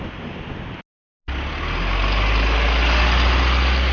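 Road traffic: vehicle engines and tyre noise on a wet road. About a second in, the sound cuts out briefly, then comes back as a louder, steady low engine rumble with road noise.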